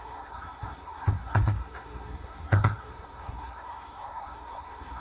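Computer mouse clicks, a quick pair of clicks about one and a half seconds in and one more about a second later, over a steady background hum with a faint steady tone.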